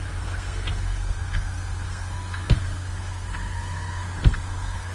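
Steady low electrical hum and hiss of a recording microphone's room tone, with two short sharp clicks, about two and a half and four and a half seconds in.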